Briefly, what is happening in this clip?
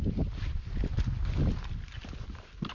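Footsteps on a rocky trail: boots scuffing and crunching on stone and grit, with several sharp clicks of trekking-pole tips striking rock, over a low, uneven wind rumble on the microphone.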